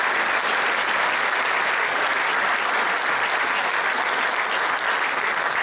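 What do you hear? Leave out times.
Audience applauding steadily, greeting the announcement of an award winner.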